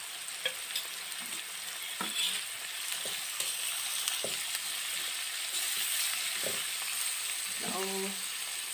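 Shredded cabbage and carrot sizzling in a metal kadai while a metal spoon stirs them, with scattered clinks and scrapes of the spoon against the pan.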